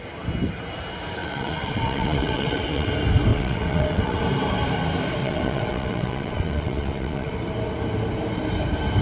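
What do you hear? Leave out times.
Siemens Nexas electric suburban train braking into a station platform and stopping, its traction motor whine falling in pitch over a rumble of wheels, with a squeal from the wheels or brakes. At a stand, a steady high hum from its onboard equipment carries on.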